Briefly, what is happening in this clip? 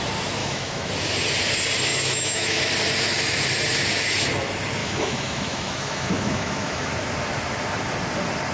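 STROMAB CT600 automatic angle crosscut saw working through its cycle.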